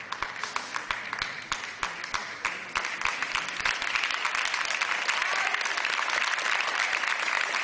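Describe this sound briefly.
Spectators applauding in a sports hall.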